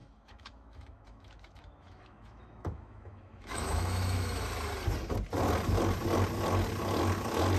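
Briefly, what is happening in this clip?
Cordless drill boring a pilot hole through the sheet-steel side panel of a van, running in several stretches.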